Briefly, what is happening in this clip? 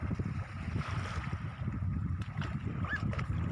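Wind buffeting the microphone over small waves lapping at the shore.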